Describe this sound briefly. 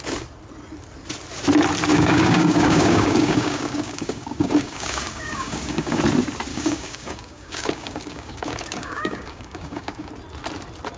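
Potting soil being tipped and crumbled by hand from a black plastic bag into a white plastic tub, with the bag rustling.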